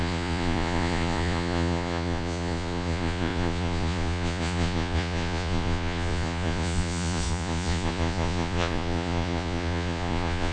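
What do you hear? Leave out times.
A VL80S electric locomotive and the long freight train of gondola and hopper wagons behind it passing close by, the wheels clattering over rail joints in a steady rumble.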